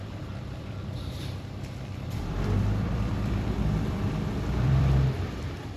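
Bus engine pulling harder as it accelerates, growing louder from about halfway through and easing off near the end.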